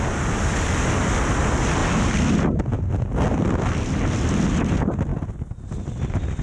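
Freefall wind blasting the skydiver's camera microphone, easing off about five to six seconds in as the parachute opens, then lighter, gusty wind under canopy.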